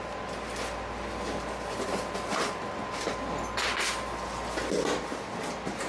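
A key slitting the packing tape on a cardboard shipping box: scattered scrapes, taps and rips of tape against the cardboard, with a few louder strokes in the second half.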